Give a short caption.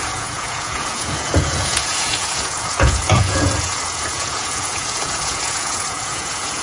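Sugar syrup boiling in a nonstick frying pan, a steady bubbling hiss.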